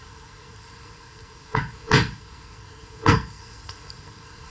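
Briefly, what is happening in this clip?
Maul striking a metal beveler stamp on tooling leather during clean-up beveling.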